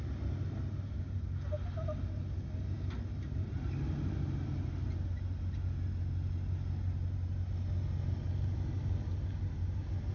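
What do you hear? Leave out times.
Off-road 4x4's engine running with a steady low rumble as it crawls up a steep rock slope, growing slowly louder as it gets closer.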